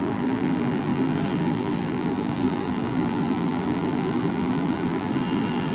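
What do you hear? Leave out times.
Steady low background rumble with no clear events.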